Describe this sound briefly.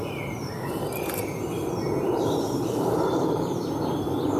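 Woodland songbirds singing, rapid series of short falling whistles, over a steady outdoor rush. A thin, steady high whine sits above them at times: the audible beep of a cheap ultrasonic mosquito repeller that is switched on.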